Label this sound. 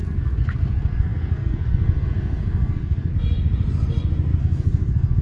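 fish splash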